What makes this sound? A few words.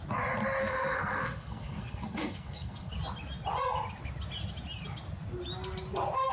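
chicken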